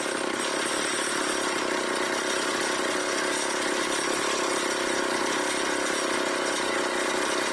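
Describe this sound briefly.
Old McCulloch 250 chainsaw's two-stroke single-cylinder engine running at idle.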